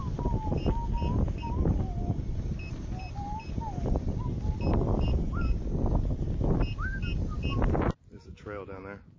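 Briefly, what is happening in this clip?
Heavy wind rumble buffeting the microphone, with a thin, wavering whistle-like tone coming and going over it.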